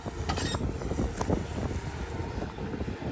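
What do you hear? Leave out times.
Caterpillar 320 crawler excavator working: its diesel engine running under load with clanks and crunches as it tears into brush.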